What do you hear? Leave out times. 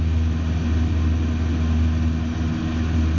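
Single-engine light aircraft's engine and propeller running steadily, heard from inside the cockpit in flight.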